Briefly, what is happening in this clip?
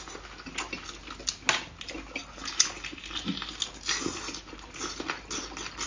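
Close-up eating sounds of cooked lobster and abalone: mouth and lip sounds with scattered sharp clicks of shell, skewer and utensils against a glass dish.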